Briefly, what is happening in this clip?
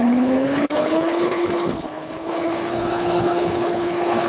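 VW Golf Mk3 engine held at high revs in a burnout, with its tyres spinning and squealing.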